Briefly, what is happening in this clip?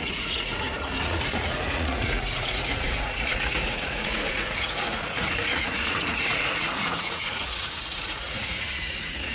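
Battery-powered TrackMaster Thomas toy engine running on plastic track, its small electric motor and gears giving a steady whir with a light rattle from the wheels and truck.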